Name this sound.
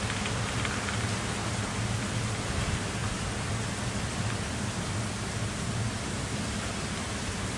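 rain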